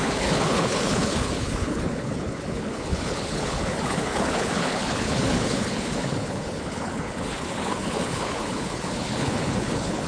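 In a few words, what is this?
ocean waves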